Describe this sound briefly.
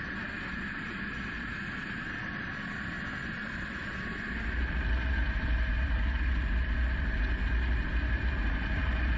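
U.S. Coast Guard rescue helicopter hovering, its rotor and engine making a steady noise heard from the open cabin door during a basket hoist.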